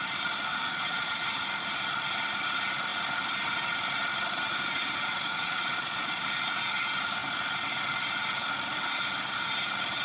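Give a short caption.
Home-built Gingery milling machine taking a cut across an aluminium work table.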